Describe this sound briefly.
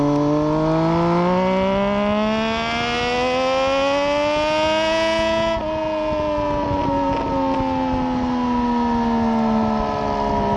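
Triumph Daytona 675's inline three-cylinder engine through a de-catted Arrow exhaust with no baffle, ridden hard on track. The revs climb.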